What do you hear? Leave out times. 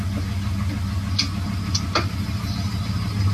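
Vehicle engine running with a steady low hum, heard from inside the cab.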